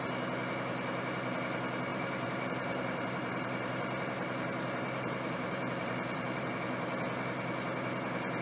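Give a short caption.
Ingersoll-Rand LME500C drill rig running steadily at idle, its drifter not yet working: a constant engine drone with a high whine over it, unchanged in speed throughout.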